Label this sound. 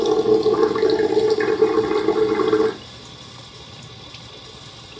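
water tap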